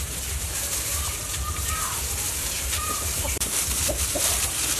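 Chickens clucking now and then in the background, short scattered calls over a steady low rumble.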